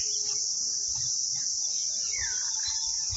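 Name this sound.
insects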